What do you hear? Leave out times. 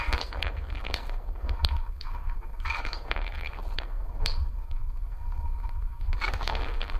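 Wooden balls rolling round and round a wooden bowl of a wooden marble run: a continuous rolling rumble with many clicks as the balls knock into one another and the bowl.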